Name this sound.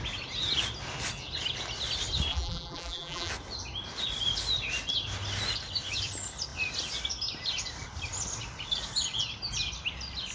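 birds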